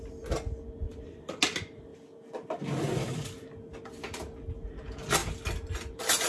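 A plastic yogurt tub being opened and a kitchen utensil drawer rummaged through: scattered clicks and knocks, a scuffing slide about two and a half seconds in, then utensils clattering loudest near the end.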